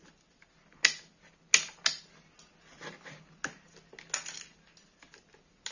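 Irregular sharp clicks and taps, about six of them, with a small cluster in the middle, from hard plastic and metal parts being handled: wires, spade connectors and multimeter probes moved about on a wooden bench. A faint steady hum runs underneath.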